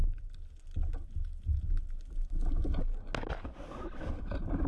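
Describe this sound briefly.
Water sloshing and gurgling around a GoPro on a speargun at the surface and underwater, with a low rumble and irregular knocks and scrapes as the gun is handled.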